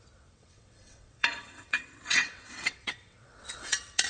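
Metal sway bar mount brackets from an FD RX-7 clinking and clattering against each other and the concrete floor as they are handled and set down. It is a string of about eight short, ringing metallic knocks that starts about one and a half seconds in.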